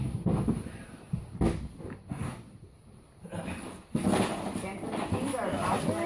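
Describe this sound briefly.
Indistinct talk from people close by.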